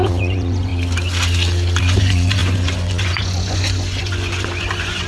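Water from a garden hose running faintly into a plastic bucket of soaking grain, its hiss growing from about three and a half seconds in, with one sharp click a little before.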